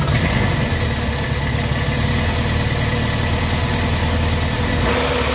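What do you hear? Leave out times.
Rotax 912 four-cylinder aircraft engine running steadily at idle.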